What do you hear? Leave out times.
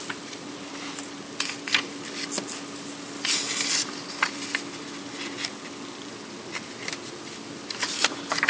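Banknotes rustling and crinkling in short bursts as they are picked up, moved and turned over by hand on a wooden table, over a steady low hum.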